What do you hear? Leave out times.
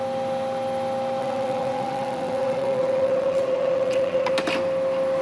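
Ganesh CTL-618EVS precision lathe running at 165 RPM with the threading feed engaged.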